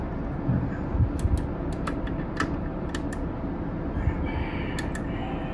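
About ten small, irregular clicks of fingers working the push-buttons and switches on the front panel of a Behringer Ultragraph Pro 6200HD graphic equalizer, over low room noise.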